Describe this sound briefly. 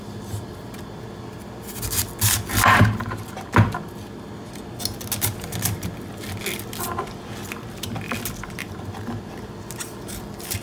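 Chef's knife cutting a raw cauliflower into florets on a wooden cutting board: scattered crisp snaps of the stems and knocks of the blade on the board.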